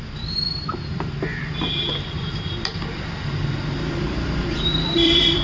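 Fingers stirring a runny herbal paste of neem oil, turmeric and sweet flag powder in a plastic cup, with small wet clicks, over a steady low rumble. A few short high chirps come about half a second, two seconds and five seconds in.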